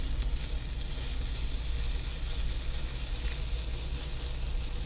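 Chaffle batter of egg and shredded cheese sizzling steadily on the hot plate of a Dash Mini Waffle Maker, with a few faint clicks.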